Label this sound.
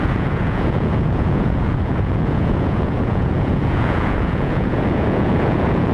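wind noise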